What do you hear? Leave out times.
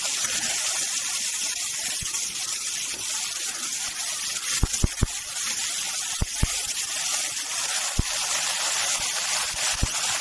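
Refined oil sizzling steadily in a kadai as ginger-cumin paste fries with capsicum and chillies.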